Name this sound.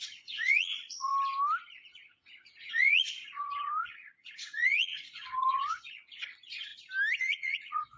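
parrot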